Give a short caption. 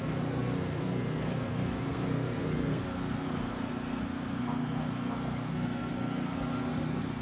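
An engine running steadily, a constant low hum with no change in speed.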